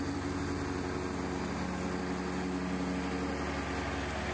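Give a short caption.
Kubota B2601 compact tractor's three-cylinder diesel engine running steadily under load while mowing with its mid-mount rotary mower deck.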